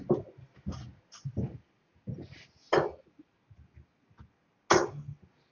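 Steel-tip darts thudding into a bristle dartboard: two loud, sharp thuds about two seconds apart, after softer knocks and clicks in the first half.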